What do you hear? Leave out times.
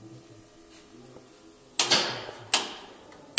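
Switching apparatus of a VL80r electric locomotive training stand clacking as it operates: about a dozen sharp, loud clacks.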